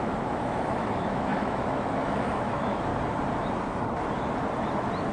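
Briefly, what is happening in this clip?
Steady rushing of a muddy river in flood after extreme rainfall: an even wash of noise, with faint short high chirps now and then.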